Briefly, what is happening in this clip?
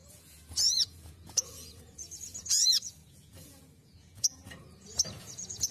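Sunbird (sogon) singing.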